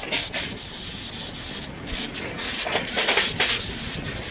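Passenger train running: a steady rumble of wheels on the track, with a short hissing rush near the start and a louder spell of rattling hiss from about halfway to near the end.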